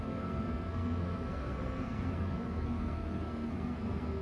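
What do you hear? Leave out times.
Steady machine hum with a low rumble that swells and fades slightly, a few fixed whining tones and a constant hiss.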